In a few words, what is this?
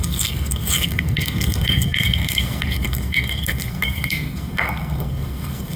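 slime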